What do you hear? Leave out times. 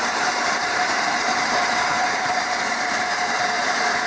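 Steam trains running, in three shots. First a small steam tank engine sandwiched between two auto-coaches passes.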